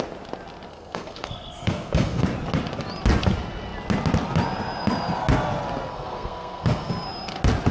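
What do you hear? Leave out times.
Fireworks display.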